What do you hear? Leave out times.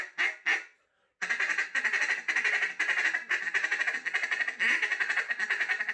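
Land'nGear Machete LP cut-down style duck call blown in several long runs of rapid quacks, with short pauses between them. The calling goes from loud cut-down tones with back pressure down to low bottom-end notes.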